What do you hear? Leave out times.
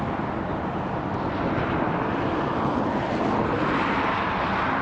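Airbus A380 on final approach, its four jet engines giving a steady rushing roar with a faint steady whine, slowly growing louder as the plane nears.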